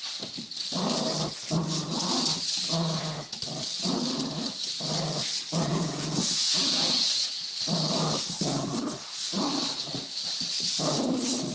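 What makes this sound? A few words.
dog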